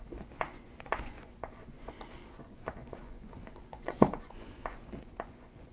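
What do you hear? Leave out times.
Hand screwdriver turning a screw into a wall anchor in drywall.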